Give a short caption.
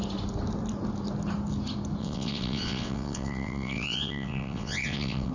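A husky sniffing right at the microphone.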